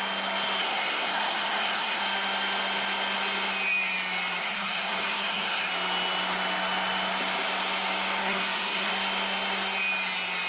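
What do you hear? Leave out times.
Drill-bit sharpening grinder running with a steady hum while its wheel grinds a 9/16-inch steel drill bit held in a sharpening jig, a continuous rasping grind.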